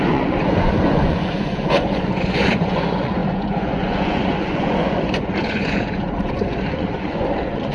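Outrigger fishing boat underway: its engine running with a steady hum under the rush of water along the hull and wind on the microphone, with a few short knocks now and then.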